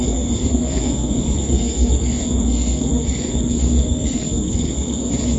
Soundscapes > Nature
Night noises with cicadas, crickets and shakers.